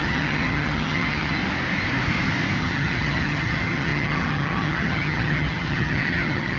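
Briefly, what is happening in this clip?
Reed-marsh ambience with a steady background of distant birdsong and a low hum.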